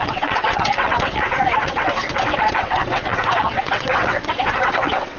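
Birds calling steadily in the background, with scattered light crackles from plastic adhesive tape being peeled by hand.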